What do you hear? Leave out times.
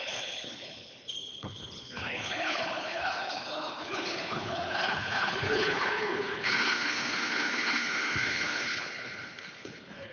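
Basketball dribbling and bouncing on a hardwood gym floor among players' and spectators' shouts, with the echo of a large gym.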